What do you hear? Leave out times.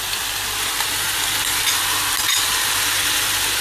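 Chopped carrots and peppers sizzling steadily as they fry in a pan, with a few sharp clinks of a metal spoon as tomato paste is scraped off a saucer into the pan.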